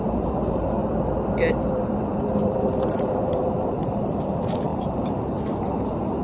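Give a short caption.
Low, indistinct talking over a steady outdoor background rumble, with a few brief high chirps and faint clicks.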